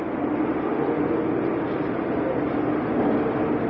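Interior running noise of a 2020 Nova Bus LFS diesel city bus under way: a steady hum from the engine and drivetrain mixed with road noise.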